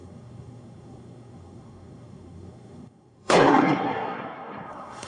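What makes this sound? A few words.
rifle shot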